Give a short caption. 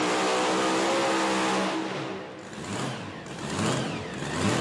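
Supercharged engine of a super-modified two-wheel-drive pulling truck at full throttle under the sled's load.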